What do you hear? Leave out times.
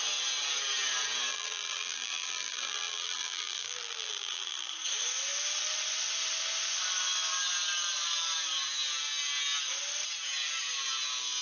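Angle grinder with a cut-off wheel cutting through the bent steel frame horn of a 1964 Impala's frame.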